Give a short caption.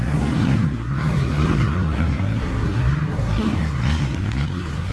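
Motocross bike engines revving hard on a dirt track.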